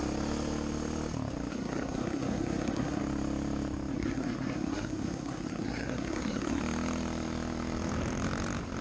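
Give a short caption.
Sport ATV (quad) engine under throttle while riding over sand dunes, its pitch rising and falling with the throttle.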